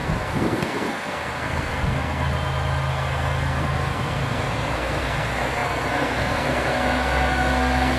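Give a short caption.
KiHa 47 diesel railcars pulling away from a station.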